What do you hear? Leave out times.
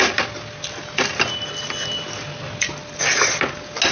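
Close-miked mouth sounds of a person eating rice and beef curry.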